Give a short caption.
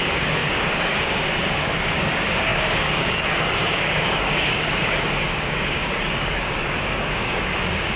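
Airbus A350-1000's Rolls-Royce Trent XWB-97 turbofan engines running at low taxi power as the airliner turns onto the runway to line up for takeoff, a steady rushing jet noise.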